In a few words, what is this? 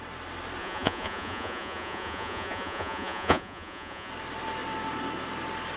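car door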